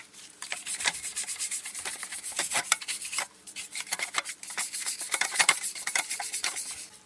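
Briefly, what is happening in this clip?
Hand rubbing and scraping on an engine part, in bouts of scratchy strokes with short pauses between them, typical of sanding or scrubbing off rust and grime.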